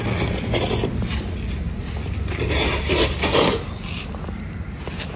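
Snow shovels scraping and pushing snow across paving in a string of uneven strokes, the loudest about three seconds in.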